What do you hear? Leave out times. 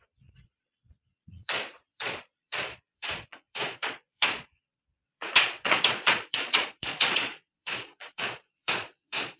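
Hammers nailing split-bamboo floor slats.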